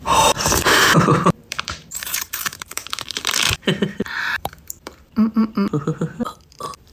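Close-miked eating sounds: a spoonful of soup slurped from a bowl, then chewing and crunching with many small wet mouth clicks and smacks.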